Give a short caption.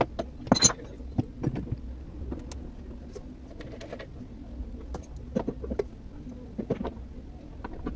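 Scattered metallic clicks, clinks and knocks of tools and screws as the bolts of a conventional sewing-machine motor are loosened under the table.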